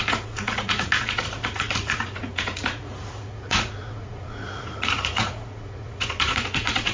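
Typing on a computer keyboard: runs of quick keystrokes, a single sharper key press a little under four seconds in, then more short runs of typing from about five seconds on, over a low steady hum.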